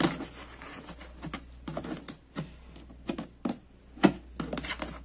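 Scattered, irregular light clicks and taps of small plastic makeup items being handled: sponge-tip applicators picked out of a hard black plastic tray insert. The loudest tap comes about four seconds in.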